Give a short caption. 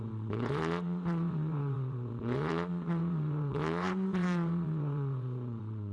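BMW X2 F39 sDrive20i's B48 2.0-litre turbocharged four-cylinder engine revved repeatedly at standstill through a catless Fi Exhaust valvetronic system.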